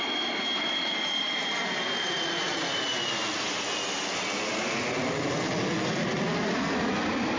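Ilyushin Il-76 four-engined jet transport passing low overhead. Loud jet engine noise with a high whine that drops in pitch about three seconds in as the aircraft goes by, and a sweeping whoosh in the rumble beneath.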